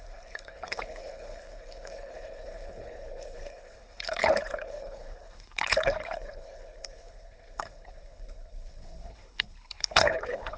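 Muffled underwater sound through a camera's waterproof housing: gurgling water over a steady hum, broken by three loud splashing bursts. Near the end it changes to wind rumble on the microphone.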